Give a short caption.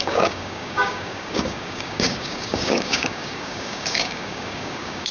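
Small tools being picked up off a desk one by one, a wooden-handled awl, a spool of thread and plastic and metal rulers, with light taps, clicks and clinks.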